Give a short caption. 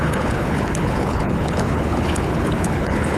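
A dog's teeth scraping and clicking on a stone it is gnawing: a few faint, scattered clicks. Under them runs a steady outdoor rumble and hiss, which is louder than the clicks.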